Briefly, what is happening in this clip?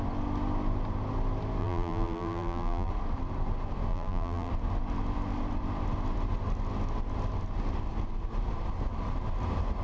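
Subaru BRZ's flat-four engine heard from inside the cabin at track speed, its pitch falling and rising several times with throttle and gear changes, under a heavy, steady rumble of road and wind noise.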